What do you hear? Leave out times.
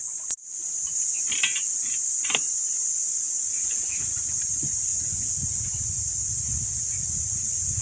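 Steady high-pitched insect chorus from the creekside vegetation, with low rumbling handling noise.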